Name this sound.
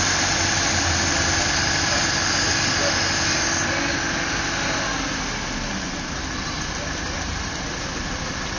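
vehicle engine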